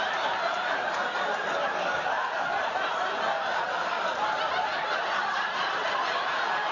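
Studio audience laughing steadily, a dense wash of many people's laughter.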